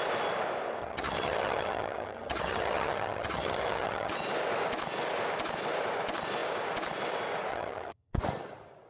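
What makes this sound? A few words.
rifle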